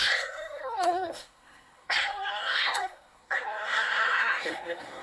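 Small shaggy dog giving protesting yowls while being kissed: three cries, each starting sharply and falling in pitch, the third longer and wavering.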